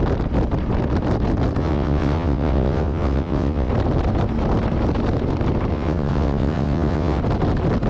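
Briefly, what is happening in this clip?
Steady, loud wind rushing and buffeting over the microphone of a camera on a moving motorcycle, with the bike's engine and road noise running underneath.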